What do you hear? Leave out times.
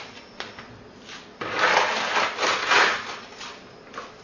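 Bursts of scraping and rustling from objects being handled.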